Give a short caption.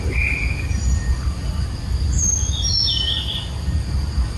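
Outdoor insect drone, cricket-like and steady, with a few short bird chirps.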